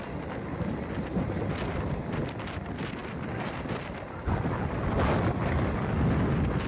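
Typhoon wind buffeting the microphone in a steady roar of gusts, which grow stronger about four seconds in.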